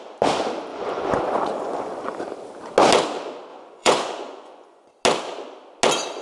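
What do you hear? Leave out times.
A pistol fired in quick strings of shots during a timed multigun stage, with short pauses between strings. Some hits leave a brief metallic ring from steel targets. Footsteps crunch on gravel as the shooter moves between shooting positions.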